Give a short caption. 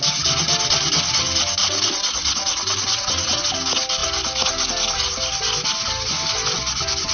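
Green felt-tip marker scratching rapidly back and forth on corrugated cardboard as an area is coloured in with dense strokes.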